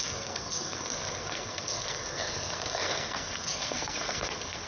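Short, thin, very high-pitched calls recurring irregularly, about every half second to a second, with a few faint ticks between them.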